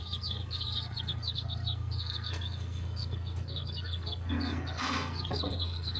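A brood of chicks peeping without pause, a dense run of short high chirps. A steady low hum runs underneath, and there is a brief rustle about five seconds in.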